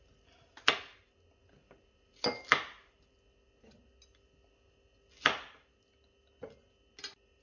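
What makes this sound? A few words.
water tap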